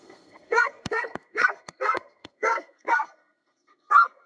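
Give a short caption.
A dog barking in short barks: a pair early.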